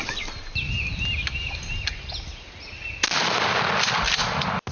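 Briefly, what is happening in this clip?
Wild turkey calling: a run of short yelps.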